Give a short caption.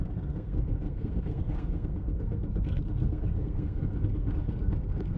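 A fishing boat's engine running at a steady idle, a constant low drone with a hum, mixed with wind and water noise and scattered light ticks.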